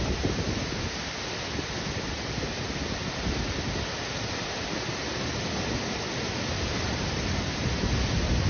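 A large waterfall plunging down a high rock cliff into its pool: a steady, loud rush of falling water.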